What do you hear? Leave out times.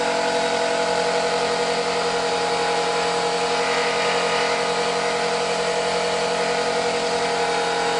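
Straight grinder with an abrasive strip disc spinning up and grinding paint and surface rust off a car's wheel arch and sill.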